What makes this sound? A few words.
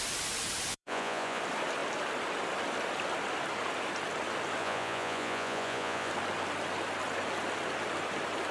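static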